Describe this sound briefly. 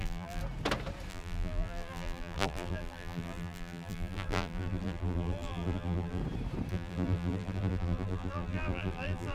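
Boat engine running steadily under heavy wind noise on the microphone and water wash, with a few sharp clicks.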